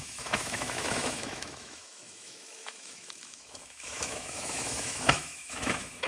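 Cross-country mountain bike ridden over a dirt singletrack: the freehub of its Industry Nine Hydra rear hub ratchets as the rider coasts, with tyre noise on the dirt. There are sharp knocks about four and a half seconds in and a cluster of them near the end as the bike goes over bumps.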